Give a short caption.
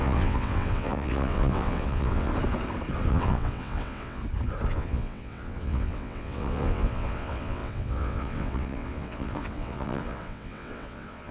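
Mountain bike riding down a rough dirt trail: tyres rolling over dirt and rock, with the chain and frame rattling and knocking over bumps, and wind buffeting the camera microphone.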